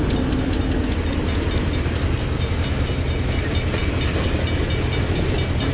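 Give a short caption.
Diesel locomotive passing close, its engine running low and steady while its air horn sounds three blasts: two short ones.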